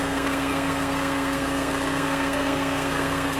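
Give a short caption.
Engine of heavy snow-clearing equipment running steadily.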